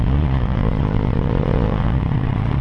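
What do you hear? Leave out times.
Supermoto motorcycle engines being ridden, the revs rising and falling again and again as the throttle is opened and closed.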